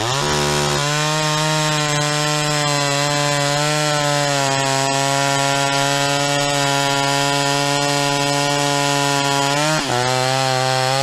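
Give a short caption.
Homelite Super XL Automatic two-stroke chainsaw revving up to full throttle and cutting through a log, its carburettor's high-speed needle freshly adjusted.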